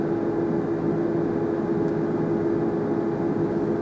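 Steady hum and hiss of room tone, with no speech or other distinct events.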